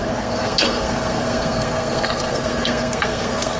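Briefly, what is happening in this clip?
Battered corn dogs deep-frying in oil at about 350 °F: a steady bubbling hiss with scattered sharp crackles and pops.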